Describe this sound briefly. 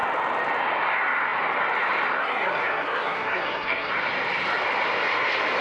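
Airbus A350's Rolls-Royce Trent XWB turbofans running as the airliner lands and rolls out along the runway.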